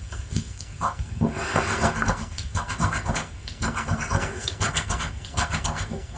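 A coin scraping the scratch-off coating from the panels of a lottery scratchcard in faint, irregular short strokes.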